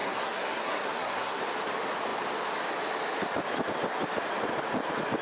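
Loud rushing wind buffeting the microphone of a mountain bike descending a paved road at about 60 km/h, with a faint high whistle that fades out about three seconds in.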